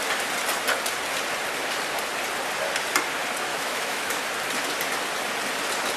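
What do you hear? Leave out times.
Heavy rain falling steadily on a wet surface: a dense, even hiss with frequent sharp splashes of single drops standing out.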